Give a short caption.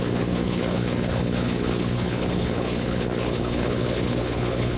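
Steady, unchanging mechanical hum with many even overtones over a faint hiss.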